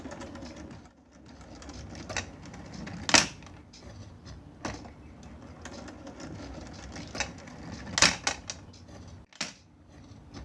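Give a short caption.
Marble-run automaton running: its gear-motor-driven auger and linkage turn with a steady low rattle.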